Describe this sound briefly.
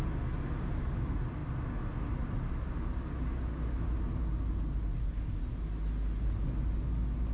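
Mazda ND Roadster's four-cylinder engine running under way, heard on board over tyre and road noise.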